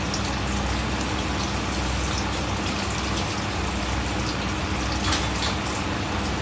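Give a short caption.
Steady low electrical hum over even room noise, with a few faint scattered ticks and clicks.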